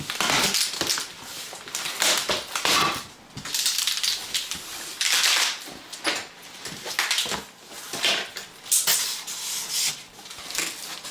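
Large cardboard shipping box being pulled and torn open by hand: irregular crunching, tearing and rustling in repeated bursts.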